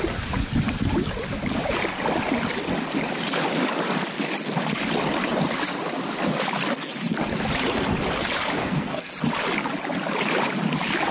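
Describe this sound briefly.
Wind buffeting the microphone over the steady rush of river water.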